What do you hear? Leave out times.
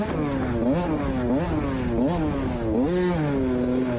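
Motocross dirt bike engine revving up and down over and over.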